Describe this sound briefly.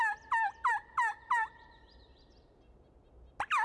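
Wild turkey yelping: a series of about a dozen loud, evenly spaced yelps.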